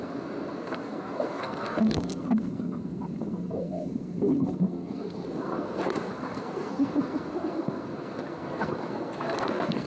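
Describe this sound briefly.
Swimming pool heard through an underwater microphone: a steady, muffled rush broken by bursts of bubbling and splashing as a child blows bubbles and kicks past.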